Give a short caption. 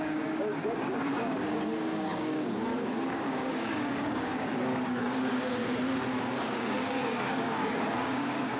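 A field of modified sedan speedway cars racing together on a dirt oval, their engines running hard in a steady, dense mix of many overlapping engine notes that waver in pitch as the cars go through the turns.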